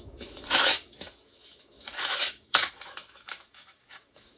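Fingerboard rolling and scraping across plastic skatepark ramps in two short passes, then a sharp clack of the board against the ramp and a few lighter clicks.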